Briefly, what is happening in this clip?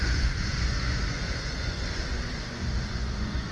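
Snowmobile engine running steadily at trail speed, with heavy wind rumble on the microphone.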